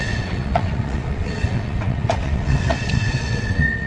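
Red-and-grey passenger coaches of an arriving express train rolling slowly past with a steady low rumble. Irregular sharp clacks come as the wheels pass over rail joints, and a high, steady metallic squeal rises near the start and again near the end.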